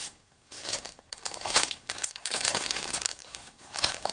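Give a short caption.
Clear plastic film food packaging crinkling as hands handle it and pull it open, in irregular bouts with short pauses.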